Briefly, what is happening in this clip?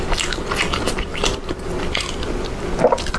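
Close-miked eating: a person biting into and chewing sauce-covered braised food, with many short, sharp wet mouth clicks and smacks running on without pause.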